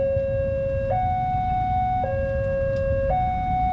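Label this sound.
level crossing alarm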